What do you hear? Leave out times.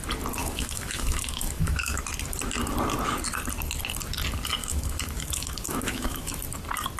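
Close-miked chewing and biting of fried rice cakes.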